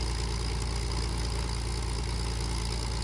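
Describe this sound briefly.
De Havilland Mosquito's twin Rolls-Royce Merlin V12 engines idling steadily during a ground run.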